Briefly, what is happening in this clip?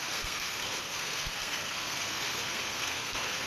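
Heavy rain pouring steadily, splashing on a wet paved floor and into the soil of plant pots.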